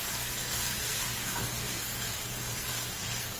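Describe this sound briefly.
Sliced red onions sizzling in a ceramic-coated frying pan over a gas flame, stirred with a plastic spatula.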